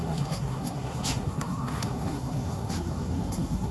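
A steady low mechanical hum, with a few faint short ticks scattered over it.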